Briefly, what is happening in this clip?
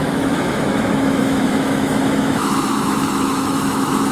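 Case IH Axial-Flow combine harvester running under load while cutting oilseed rape: a steady engine drone with the whirr and rush of the header and threshing machinery.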